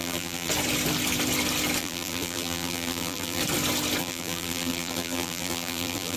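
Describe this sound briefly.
Steady splashing rush of water pouring into a koi pond, with a low steady hum underneath.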